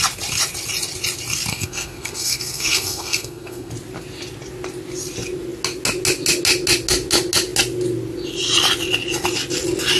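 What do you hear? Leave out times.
Plastic stick scraping and crushing pressed powder makeup in its compact pan.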